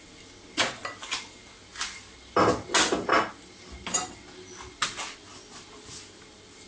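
Wooden spoon knocking and scraping dough out of a mixing bowl onto a granite worktop: a string of separate knocks and clatters, the loudest cluster about two and a half seconds in, then a few lighter taps.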